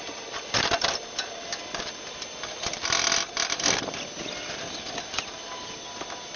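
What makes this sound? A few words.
hand tools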